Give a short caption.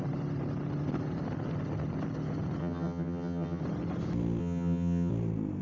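Motorcycle engines running under way in traffic, heard from on the bikes with road and wind noise, in several clips joined by abrupt cuts.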